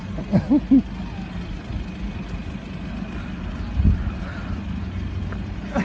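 A vehicle engine running steadily on the street, a constant low hum. A couple of short vocal sounds about half a second in, and a person starts laughing in short, evenly repeated bursts near the end.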